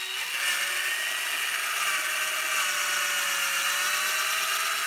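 Cordless drill running at slow speed, driving a 10-32 combination drill-and-tap bit through PVC molding. It makes a steady motor whine that steps up slightly in pitch about half a second in, then holds.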